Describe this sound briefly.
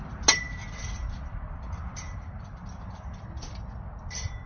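Metal tent-frame tubes clinking and tapping against each other as they are fitted together.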